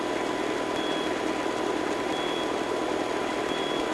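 Steady, fairly quiet hiss of a Robinson R22 helicopter in flight, as heard on its intercom audio, with a faint steady hum and a short faint high beep repeating about every second and a third.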